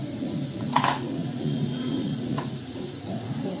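A sharp clink against a steel mixing bowl about a second in, then a lighter tick, as salt is added to flour. Under it runs a steady background hiss.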